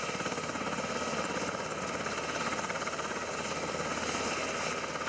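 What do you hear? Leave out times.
Sikorsky UH-60 Black Hawk running on the ground with its rotors turning: the steady whine of its twin T700 turboshaft engines, with several held tones, over the rush and beat of the spinning main and tail rotors.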